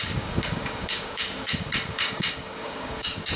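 Aluminium camera tripod with plastic fittings being handled, its parts giving about fifteen sharp, irregular clicks and rattles over a steady low rumble.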